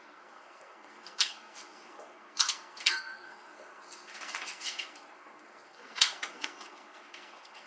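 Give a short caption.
Scattered sharp clicks and metallic snaps from a steel tape measure being pulled out and let back in against a window frame.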